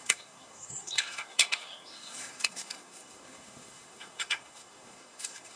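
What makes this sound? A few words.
bolts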